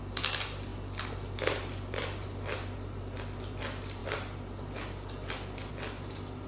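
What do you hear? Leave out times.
Close-miked eating sounds: crunching and chewing of crispy deep-fried pork skin (crispy pata).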